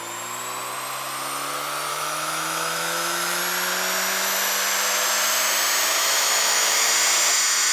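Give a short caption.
BMW Z4 sDrive20i's turbocharged four-cylinder engine at full throttle on a chassis dynamometer: two long dyno pulls, the engine note climbing steadily through a gear each time, with a high whine rising alongside.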